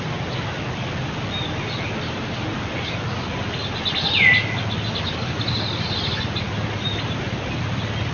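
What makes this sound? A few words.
bird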